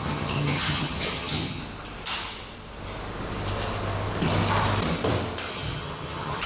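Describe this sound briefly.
Inline skate wheels rolling on a hard, polished stone floor: a rolling rumble that swells and fades with each stride, broken by frequent sharp clacks of the skates on the floor.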